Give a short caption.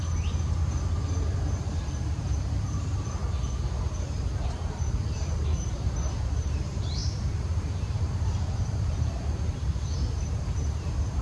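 Outdoor ambience: a steady high-pitched insect trill that pulses in stretches, with scattered short bird chirps over a constant low rumble.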